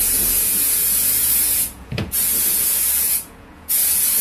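Aerosol can of nano waterproofing spray hissing onto a boot in three bursts: a long one of about two seconds, then two shorter ones, with brief pauses between.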